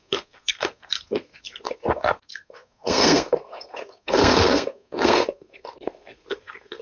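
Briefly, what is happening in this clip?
Close-up eating sounds.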